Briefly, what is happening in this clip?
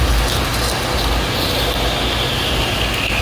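Electric potter's wheel running with a steady low motor hum while clay is thrown.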